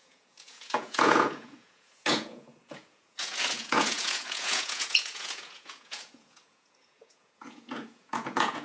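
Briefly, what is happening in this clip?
Clear plastic packaging bags crinkling and rustling as they are handled, in several bursts.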